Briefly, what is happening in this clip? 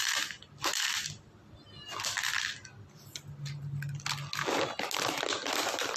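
Dry cat kibble poured from a crinkly plastic food bag onto a hard plastic lid. The bag rustles and the pieces rattle and patter as they land, in several separate bursts.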